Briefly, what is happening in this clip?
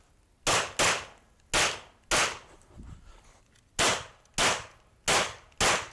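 Shot timer's start beep.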